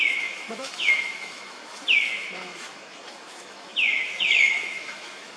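A bird calling five times, each call a quick note falling in pitch; the last two come close together about three and a half seconds in.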